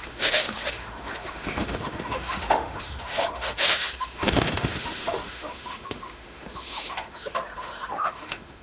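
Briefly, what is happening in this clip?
A flock of domestic hens clucking on and off.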